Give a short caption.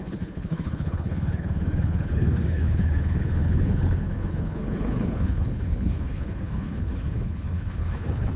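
Motorcycle engine running while the bike rides a muddy, gravelly dirt road, with a low rumble throughout.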